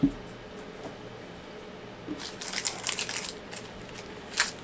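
Basketball trading cards being handled and slid over one another as they are flipped through. There is a soft tap just after the start, a few brief rustles about halfway through, and a light click near the end.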